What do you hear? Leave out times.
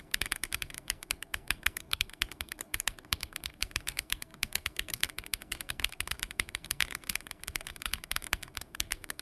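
Heavy typing on an AKKO ACR Pro Alice Plus mechanical keyboard with lubed Akko Crystal switches, a PC plate, gasket socks, case foam and ASA-profile keycaps: a fast, dense stream of keystrokes.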